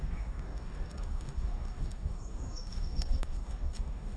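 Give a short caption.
Birds call in short, high falling phrases a few times over a steady low rumble.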